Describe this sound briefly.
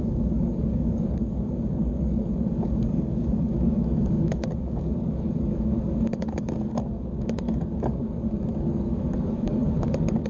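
Steady low rumble of wind and tyre noise from a vehicle travelling fast downhill on asphalt.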